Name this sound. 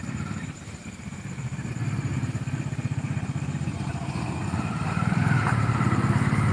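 engine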